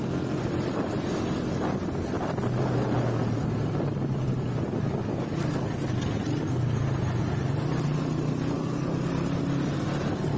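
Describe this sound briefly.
Old Honda motorcycle's engine running steadily while riding through city traffic, with wind buffeting the microphone.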